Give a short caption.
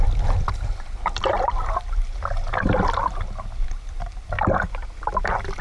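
Surface water splashing and sloshing around a GoPro held at the waterline, with irregular splashes from swimmers' strokes over a low rumble of moving water.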